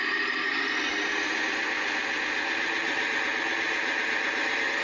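Electric motor and gearbox of a radio-controlled King Hauler scale truck whining steadily as it creeps forward under a heavy stone load; the whine climbs a little in pitch in the first second or two.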